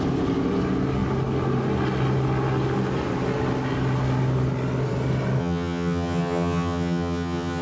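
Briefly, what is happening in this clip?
Racing jet boat engine running hard up a whitewater rapid.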